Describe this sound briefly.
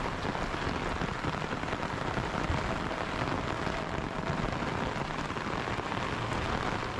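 Heavy rain falling steadily, a dense patter of countless drops.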